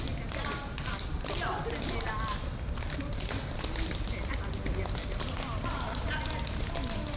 龍陣二號公園, Da’an Dist., Taipei City - in the Park
Morning in the park, Group of elderly people doing aerobics